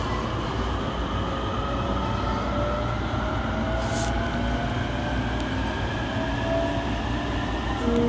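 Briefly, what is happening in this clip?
JR E233-3000 series electric train running, heard from inside the motor car: the Hitachi IGBT-VVVF inverter and MT75 traction motors whine in thin tones that climb slowly in pitch as the train gathers speed, over a steady rumble of wheels on rail.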